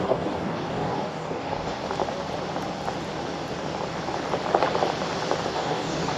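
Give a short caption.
A Jeep driving along a dirt forest trail.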